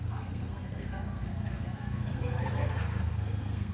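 Motorcycle running at low speed, a steady low drone, with voices heard faintly around the middle.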